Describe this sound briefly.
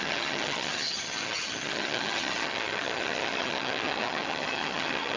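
Union Pacific freight train of covered hoppers and tank cars passing close by: steady, loud noise of steel wheels on rail, with a faint high wheel squeal running through it.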